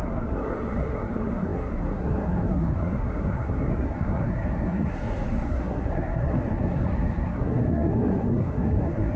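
Jet airliner taking off and climbing away: a steady distant engine rumble with a faint steady whine in it.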